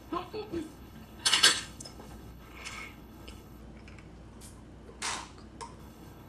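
Table and eating sounds: a short hummed "mm" while chewing, then a metal butter knife set down with a clatter on a ceramic plate just under one and a half seconds in, the loudest sound. Later come a soft sip drawn through a straw and a light tap.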